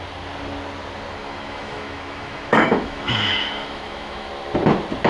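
Tools and metal parts clattering on a workbench: a sharp ringing metal clank about two and a half seconds in, a brief ringing after it, then two sharp knocks near the end.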